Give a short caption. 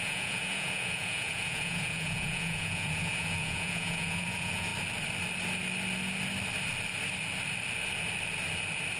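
Wind rushing over a roof-mounted camera at track speed, with the Honda Civic 1.5's engine droning underneath, its pitch shifting up and down with the throttle.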